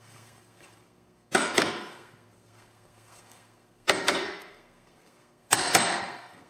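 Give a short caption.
A small hammer taps the connecting rods on a Porsche 356 crankshaft held in a vise.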